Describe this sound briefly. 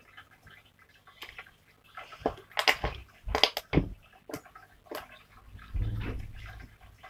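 Slime being kneaded and squished by hand in a bowl.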